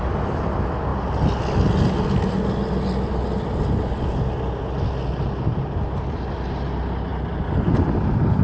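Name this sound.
road traffic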